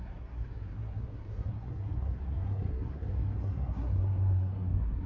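Low rumble of road traffic, a vehicle passing, swelling to its loudest about four seconds in.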